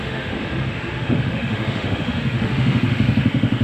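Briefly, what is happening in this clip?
Motorcycle riding noise heard from the rider's seat: the engine running steadily under way with road and wind rumble, and other traffic nearby.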